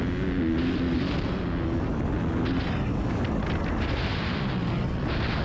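Motocross bike engine running at speed, its pitch rising and falling with the throttle, under heavy wind buffeting on a helmet-mounted camera. The engine tone drops back in the middle and picks up again near the end.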